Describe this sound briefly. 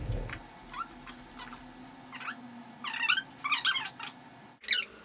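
Rope being drawn and tightened through knots, rubbing on itself in three short squeaky bursts.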